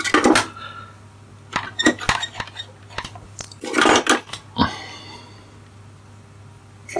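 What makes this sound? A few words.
metal parts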